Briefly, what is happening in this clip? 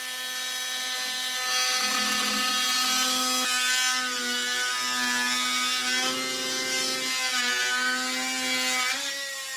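Corded oscillating multi-tool running with a steady high buzz as its blade cuts into a wooden frame piece. The pitch wavers now and then as the blade takes load.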